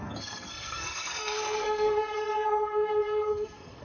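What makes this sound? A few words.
train horn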